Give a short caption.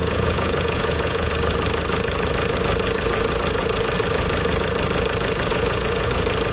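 Light aircraft's propeller engine running steadily at low taxi power, heard from inside the cockpit as a loud continuous drone.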